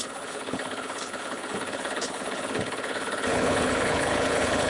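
Kinematic Stirling engine running steadily while a hand bicycle pump is worked to pressurize it, its strokes heard roughly every half second to a second. About three and a half seconds in, the running sound becomes louder and fuller.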